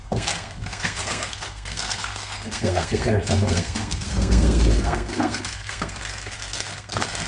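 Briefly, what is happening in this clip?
Paper crinkling and rustling as it is folded over a small tray of set sweet.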